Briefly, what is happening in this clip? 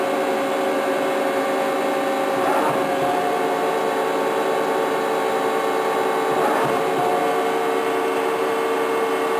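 1986 Okuma & Howa NC4PS CNC lathe running in cycle, its spindle turning the 10-inch Kitagawa chuck with a steady, quiet whine of several tones.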